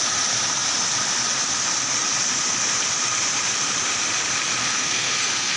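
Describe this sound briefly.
Small waterfall spilling over stepped rock ledges into a pool: a steady rushing of falling water, with two brief dropouts.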